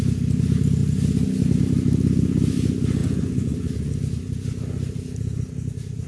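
An engine running steadily with an even low hum that grows fainter over the last couple of seconds, with faint scratching of gloved hands in dry soil.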